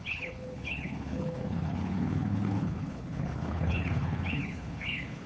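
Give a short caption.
Fuel-injected 95-inch (1550 cc) V-twin of a 2002 Harley-Davidson Road King idling through Hooker slip-on mufflers.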